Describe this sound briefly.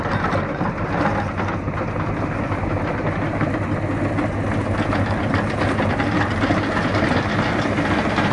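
A Case CX220 crawler excavator's diesel engine runs under load while its steel tracks clank and rattle as it travels.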